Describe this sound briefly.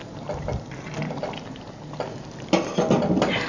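Metal spatula stirring and scraping thick chicken curry around a metal pan, with the masala frying and sizzling underneath.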